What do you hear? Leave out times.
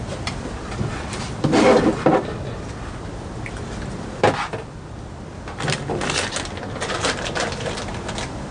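Hands working plumbing fittings and hoses: scattered clicks and knocks with bursts of rustling.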